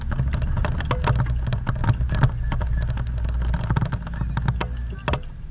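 Off-road 4x4's engine running under load as it climbs a steep slope, a steady low rumble, with many sharp knocks and rattles as the vehicle jolts over rough ground.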